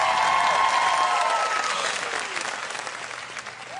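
Audience applauding and cheering, loudest at the start and dying away over the next few seconds.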